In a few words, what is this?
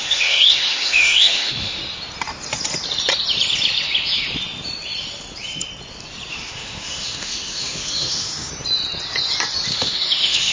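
songbirds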